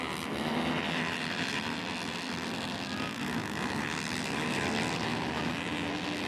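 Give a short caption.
Several dirt-bike engines racing on a dirt flat track, their pitch climbing and falling as the riders open the throttle on the straights and back off into the turns.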